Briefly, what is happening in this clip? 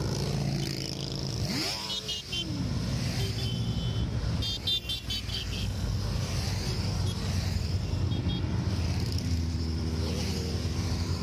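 A convoy of cruiser and touring motorcycles riding past one after another, engines running steadily at road speed. The engine note rises and falls in pitch as each bike goes by.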